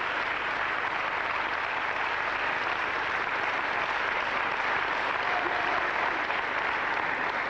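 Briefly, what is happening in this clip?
A large hall audience applauding steadily.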